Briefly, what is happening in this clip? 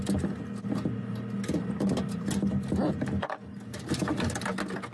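Rapid, irregular clicking and clattering of hands working on the evaporator and defrost heater parts inside a refrigerator's freezer compartment, over a steady low hum.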